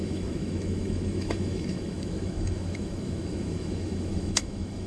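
A steady low rumble, with a faint tick about one and a half seconds in and one sharp click near the end.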